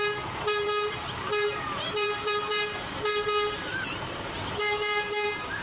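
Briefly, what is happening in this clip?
A truck's horn honked over and over in short toots of one steady pitch, about twenty in all, in quick groups of two or three with brief pauses between.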